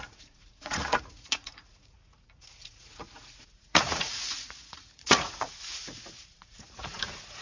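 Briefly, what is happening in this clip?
Wooden boards knocking, clattering and cracking as they are handled and broken. The impacts come irregularly.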